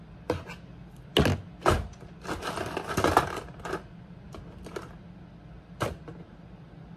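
Irregular sharp clicks and clattering knocks from hair clips and a comb being handled while hair is sectioned and clipped back, with a denser patch of clatter in the middle, over a low steady hum.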